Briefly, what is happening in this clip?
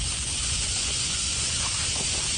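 Steady outdoor background hiss over a low, uneven rumble.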